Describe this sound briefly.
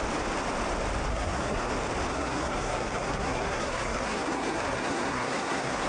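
Whitewater river rapids rushing in a steady, unbroken wash of water. The river is running high.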